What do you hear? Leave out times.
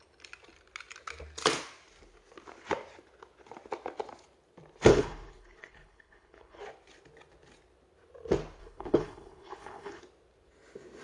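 Cardboard box and plastic Einhell 18 V cordless-tool battery packs being handled and set down on a workbench: a string of separate knocks and rustles.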